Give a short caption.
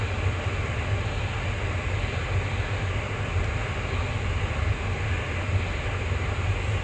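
Steady in-flight cabin noise of an Airbus A320neo: a continuous rumble of engines and airflow.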